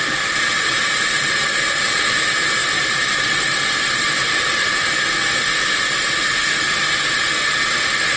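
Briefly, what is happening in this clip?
Steady hiss of air with a faint whine: a small electric forge blower running, forcing air into the fire while the blade heats for hardening.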